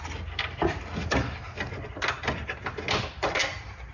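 About half a dozen scattered clicks and knocks as the radiator and its fan shroud are pushed and shifted by hand in the engine bay.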